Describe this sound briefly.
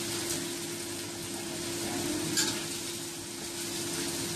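Curry paste with shallots, garlic and ginger sizzling in a stainless steel wok while a spatula stirs it, with scattered clicks and scrapes of the spatula against the pan. A steady hum runs underneath.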